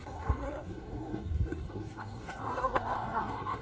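A flock of brown laying hens clucking and calling over one another as they feed at a trough, with a few sharp taps among the calls.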